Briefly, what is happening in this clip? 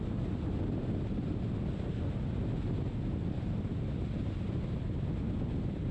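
Steady rush of wind and road noise from a car cruising at freeway speed, with a low rumble of the tyres on the road surface.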